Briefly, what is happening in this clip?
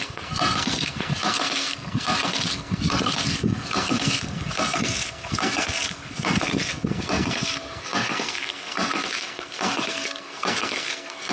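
Stainless-steel hydraulic ram pump running.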